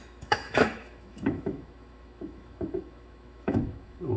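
A series of irregular metal clunks and knocks from a Chevy Astro's rear differential carrier and ring gear being rocked and pulled by hand in the open axle housing.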